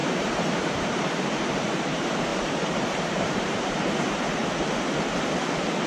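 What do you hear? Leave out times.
Mountain trout stream running fast over a rocky riffle: a steady, even rush of water.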